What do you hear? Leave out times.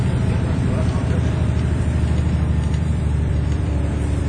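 Alexander Dennis Enviro400 MMC double-decker bus heard from inside the passenger saloon, its diesel engine and drivetrain running steadily under way.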